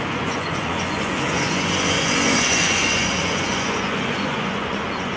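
Background road traffic: a vehicle passes, swelling and fading about one and a half to three and a half seconds in, over a steady low hum.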